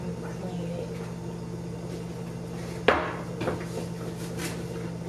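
A sharp knock of something hard set down or bumped on a kitchen counter about two and a half seconds in, followed by a couple of lighter clicks, over a steady low appliance hum.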